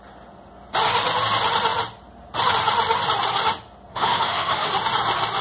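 Small electric motor in a scale RC truck chassis running its drivetrain gearing with a steady whir, switched on and off by hand-held wires. There is a brief blip at the start, then it runs three times: twice for about a second each and a third time from just past three and a half seconds in.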